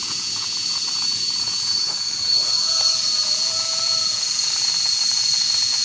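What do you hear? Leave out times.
Steady high-pitched insect drone, a continuous hiss with a thin whining tone on top.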